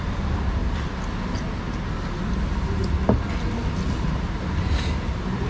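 Steady low rumble of dining-room background noise, with a single knock about three seconds in as a glass soft-drink bottle is set down on the table.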